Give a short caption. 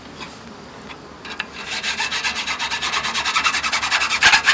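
A brush scrubbing the wire-mesh screen of a wooden pollen-trap drawer in rapid back-and-forth strokes, clearing off leftover pollen pellets.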